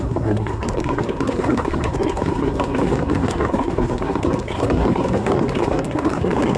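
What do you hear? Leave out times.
Shallow stream water splashing and sloshing as a line of plastic toy trucks is towed through it on a string.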